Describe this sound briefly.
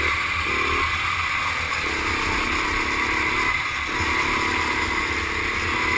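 Rental go-kart engine running hard.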